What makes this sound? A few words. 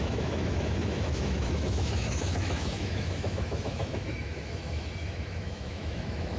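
freight train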